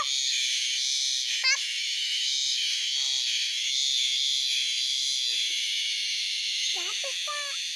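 A steady, high-pitched insect buzzing drone that never lets up. Short, squealing child vocal sounds come in at the start, briefly about one and a half seconds in, and again near the end.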